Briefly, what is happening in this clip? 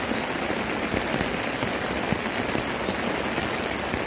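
Steady rain falling, with a dense run of individual drop hits.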